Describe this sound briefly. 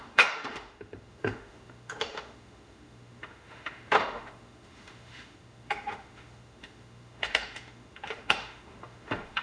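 Stainless steel mixing bowl clanking as it is set onto a stand mixer.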